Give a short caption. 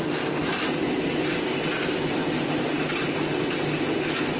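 Candy Grand'O Vita front-loading washing machine on a deep rinse, taking in water while the drum turns the wet half load: a steady rumbling wash of water and drum noise with light, irregular ticking.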